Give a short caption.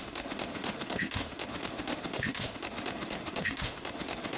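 Single-cylinder hopper-cooled antique stationary gas engine (a "one-lunger") running.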